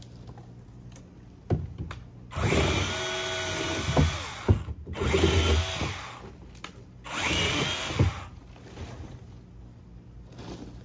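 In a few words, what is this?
chainsaw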